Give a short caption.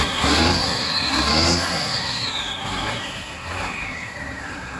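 M35 deuce-and-a-half army truck's multi-fuel engine running on the move, its revs climbing and falling again and again as it pulls through the gears, with a whine that rises and falls with engine speed.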